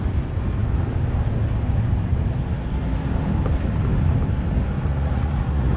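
Vehicle engine running on the climb up an off-road dirt track, with wind rumbling on the microphone.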